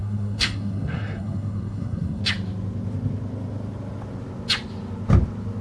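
A cat mewing at a bird through a window screen. The bird gives short, sharp chirps about every two seconds, over a steady low hum.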